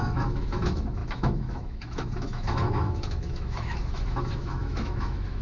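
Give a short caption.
Steady low engine and road rumble from inside a 4x4 driving slowly along a rough, rutted dirt track.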